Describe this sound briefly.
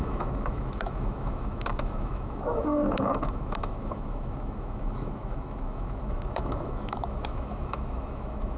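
Inside a car driving in rain: steady engine and wet-road hum.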